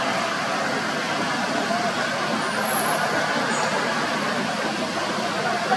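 Steady outdoor background noise: an even rushing hiss with no distinct events.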